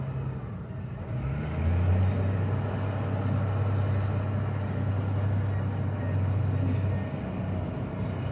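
Diesel engine of a large wheel loader running, a steady low hum; it revs up about a second in, eases off later, then picks up again near the end.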